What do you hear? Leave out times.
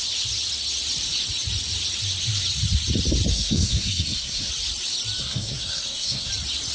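A steady, high-pitched insect chorus.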